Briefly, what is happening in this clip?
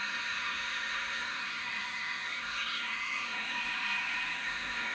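Electric hair clipper buzzing steadily as it cuts short hair for a skin fade, with slight wavers in the buzz a few times as the blade works through the hair.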